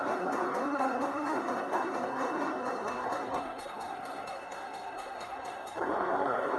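Märklin gauge 1 model train running: the BR 38 steam locomotive's onboard sound and the hopper wagons rolling over the track give a steady rushing noise with faint regular ticks. A louder burst starts near the end.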